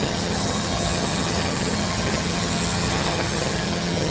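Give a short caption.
Small model jet turbines running their cool-down after shutdown: a steady whirring hiss with a low hum.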